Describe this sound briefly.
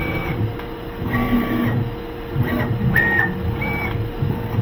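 Tormach PCNC 440 CNC mill jogging its axes in a series of short moves, each a steady high whine from the axis motors.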